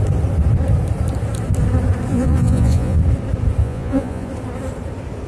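Honeybees buzzing steadily over the open top bars of a hive, with an uneven low rumble underneath.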